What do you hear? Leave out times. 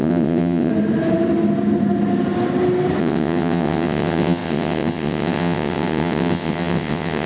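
SBB double-deck S-Bahn train with a Re 450 electric locomotive pulling away, its electric traction whine rising in pitch as it accelerates.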